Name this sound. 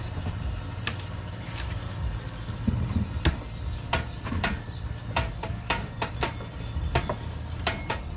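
engine parts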